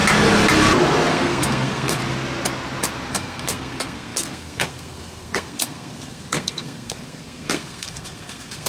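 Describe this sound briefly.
Steel knife blade striking and cutting into a thin wooden stick laid on a wooden block.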